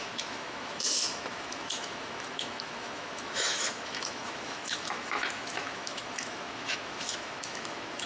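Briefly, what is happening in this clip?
A person eating gamjatang (Korean pork-bone and potato stew) with chopsticks: soft chewing and wet mouth sounds with scattered short clicks and smacks.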